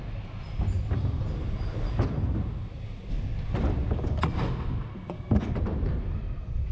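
Stunt scooter wheels rolling over skatepark ramps with a steady low rumble, broken by several sharp knocks and clacks as the scooter lands and strikes ramp edges and rails.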